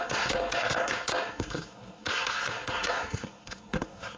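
Kitchen knife chopping an onion on a cutting board: a quick run of knocks about five a second, a pause, a second short run, then two single knocks near the end.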